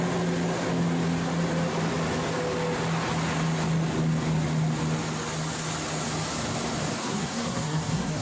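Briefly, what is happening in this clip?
Chiltern Railways Class 168 Clubman diesel multiple unit, its underfloor diesel engines droning steadily as the unit moves along the platform.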